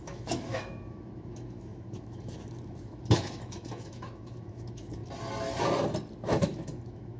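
Steel hand truck clanking sharply as it is tipped back onto its wheels about three seconds in, then rattling as it is wheeled over a tile floor, with a few lighter metallic clinks before and after.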